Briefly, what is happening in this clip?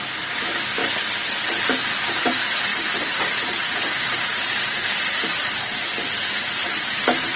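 Bamboo-leaf dried-fish (bashpata shutki) bhuna sizzling in a pan of bubbling oil as a spatula stirs it: a steady frying hiss, with a few light spatula scrapes. The fish has released its oil and is frying down, the browning stage of a bhuna.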